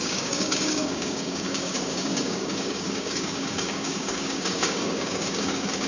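MIG welding on a steel boat hull: a steady arc crackle full of small irregular pops. The high crackle drops out briefly near the end.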